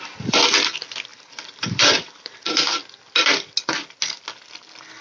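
A steel spoon scraping and knocking against a heavy black pot while stirring crab masala, in about six short strokes that stop near the end.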